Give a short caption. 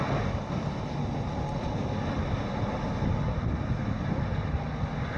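2009 Freightliner Cascadia 125 tractor's diesel engine running just after a start, its note rising and falling in two louder stretches as the truck is driven off.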